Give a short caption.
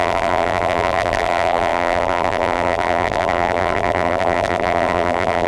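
Small riding garden tractor's engine running steadily as the tractor drives along at an even pace.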